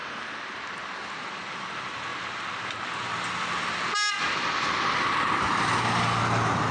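A single short vehicle horn toot about three and a half seconds in, followed by a vehicle driving past, its noise building and then easing off near the end.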